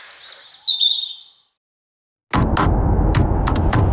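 A short whoosh with high bird chirps over it, fading out within about a second and a half. After a second of silence, a laptop keyboard is typed on: a run of sharp, irregular key clicks over low room noise.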